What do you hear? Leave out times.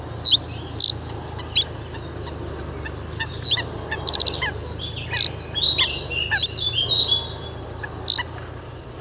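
Reed bunting singing.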